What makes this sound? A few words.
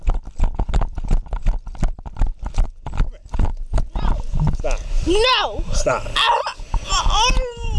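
footsteps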